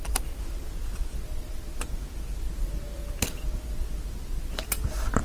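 A few faint, separate clicks and taps of metal tweezers and fingernails handling a planner sticker, spaced about a second apart and coming more often near the end.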